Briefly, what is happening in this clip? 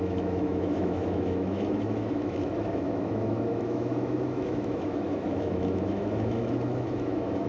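Car engine and tyre noise heard from inside a moving car, steady throughout, with the engine note rising and falling as the car speeds up and slows through the curves.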